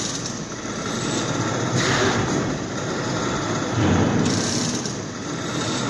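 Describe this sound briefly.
Horizontal veneer slicer running, its flitch carriage moving back and forth past the knife over a steady machine drone.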